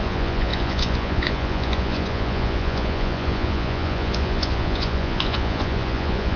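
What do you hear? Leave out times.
Scattered small clicks and taps of hands, a hand tool and small metal parts working on a 2001 Suzuki GSX-R 750's cylinder head, over a low steady background noise.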